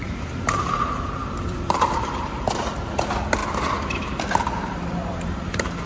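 Pickleball rally: paddles striking the plastic ball with sharp pocks, and the ball bouncing on the hard court, a string of hits roughly a second apart.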